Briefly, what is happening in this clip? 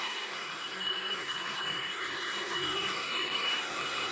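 Vacuum cleaner running with a crevice tool: a steady motor whine over rushing air, getting a little louder and softer as the nozzle is worked about, drawing up loose dirt and crumbs.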